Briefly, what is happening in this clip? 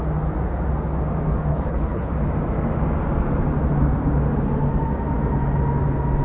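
Boeing 737-800's CFM56 jet engines running steadily at low taxi thrust, a distant, even hum.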